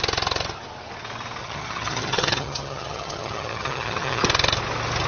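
Swaraj 963 FE tractor's diesel engine labouring under heavy load as the 4WD tractor struggles up loose sand, surging louder three times. The strain means the tractor is bogging and can't make the climb.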